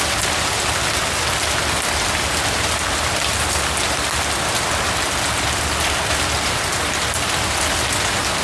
Soundscapes > Urban
You can hear light to moderate rain. Recorded in the city of Munich, in a garden. The microphone was placed in a wooden garden house, with the door open for the recording. Near the garden house, there was a tree with many leaves on which the rain was falling. Occasionally, you can hear birds chirping and public transportation, but very subtly. The main sound is the rain.